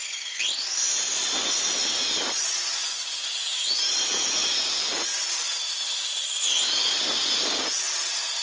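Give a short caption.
Handheld circular saw making about five short, shallow cuts into a wooden board, its motor pitch shifting with each cut.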